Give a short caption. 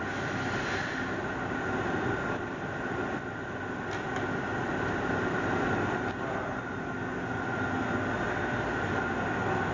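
Steady industrial machinery hum in a factory bay, carrying a persistent high whine.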